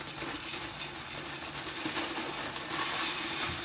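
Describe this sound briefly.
Washed masato grit poured from a plastic bag onto a clay saucer and into an unglazed terracotta pot.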